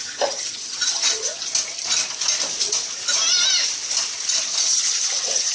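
Water splashing in a plastic tub under the running spout of a hand pump, with metallic clinks from the working pump and a child's high, wavering squeal about halfway through.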